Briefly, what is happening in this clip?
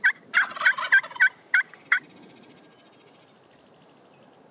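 Wild turkeys calling.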